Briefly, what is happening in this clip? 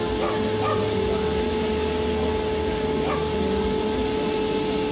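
A steady hum holding one pitch over a background haze.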